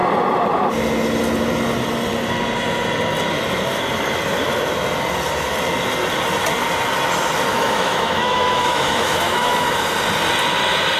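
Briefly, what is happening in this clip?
Radio-controlled model dump truck running.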